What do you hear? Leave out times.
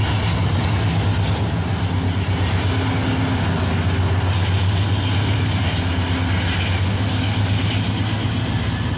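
Diesel locomotive engines running with a steady, loud low drone, mixed with passing road traffic.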